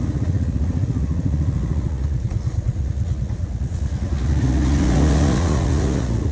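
ATV engine chugging at low revs as the quad pulls through mud. About halfway through it revs up for the climb, then eases off again.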